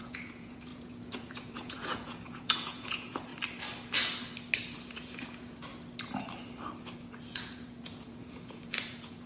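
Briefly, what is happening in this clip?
Mud crab shell being cracked and pulled apart by hand, with chewing and sucking at the meat: irregular sharp crackles and clicks.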